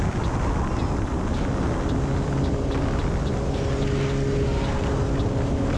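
Heavy wind rushing over a helmet-mounted microphone on a motorcycle at highway speed, with the bike's engine humming at steady revs underneath, its note coming through more clearly from about one and a half seconds in.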